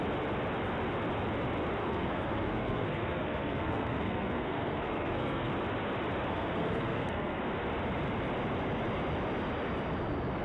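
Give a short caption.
Steady, loud rush of airflow buffeting the microphone of a camera mounted on a radio-controlled model plane in flight.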